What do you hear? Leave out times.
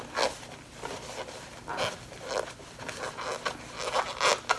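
Quilted vinyl bag panel and vinyl connector strap being handled: short, irregular rustles and scrapes of vinyl as the strap is worked through a slit in the panel.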